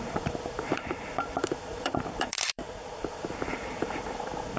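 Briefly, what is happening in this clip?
Handling noise from a handheld camcorder.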